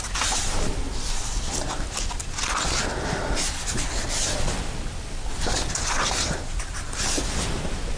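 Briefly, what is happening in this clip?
Pages and paper of a hardback book being turned and handled.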